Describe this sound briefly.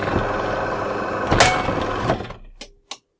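De'Longhi Magnifica automatic espresso machine working through a cappuccino cycle.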